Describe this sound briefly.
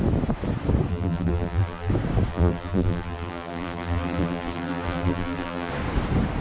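Wind buffeting the microphone: a gusting low rumble that rises and falls throughout.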